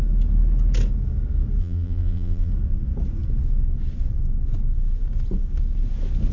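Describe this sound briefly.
Inside the cab of a 2010 Ford Ranger pickup with a 2.3-litre four-cylinder, driving on snowy roads: a steady low engine and road rumble, with occasional sharp ticks.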